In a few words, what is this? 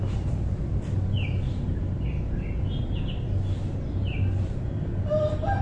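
rooster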